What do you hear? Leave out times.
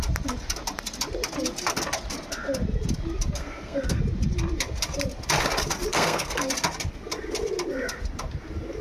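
Andhra high-flyer pigeons cooing again and again in short low calls, with small clicks.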